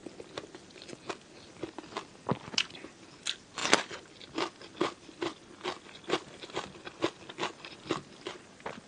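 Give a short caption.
Close-miked eating: biting into and chewing a mouthful of beef tongue with rice and sambal, with many sharp wet crunches and clicks.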